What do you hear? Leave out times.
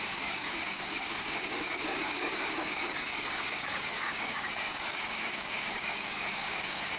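Pressure-washer jet spraying water onto a car's body panels and wheel: a loud, steady hiss with a low steady hum underneath.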